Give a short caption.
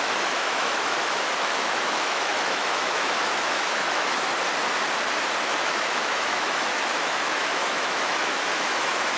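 Rhine Falls: a large river waterfall pouring over rocks into churning white water, a loud, steady rush that does not let up.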